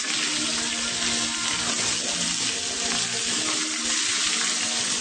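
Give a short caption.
Sirloin steaks searing in hot avocado oil in a cast-iron skillet.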